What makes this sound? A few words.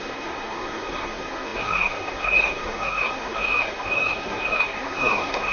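gull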